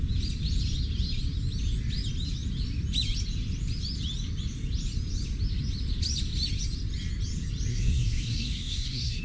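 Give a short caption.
Many birds chirping and calling in a dense, unbroken chorus, over a steady low rumble.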